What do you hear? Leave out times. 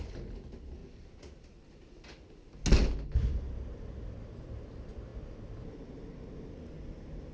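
Jacket rustling as it is pulled on.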